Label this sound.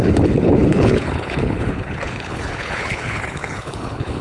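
wind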